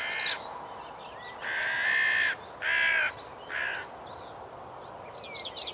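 Hooded crow cawing in alarm over its freshly shot mate: four harsh caws, the first two longer and the last two short. Faint small-bird chirps come in near the end.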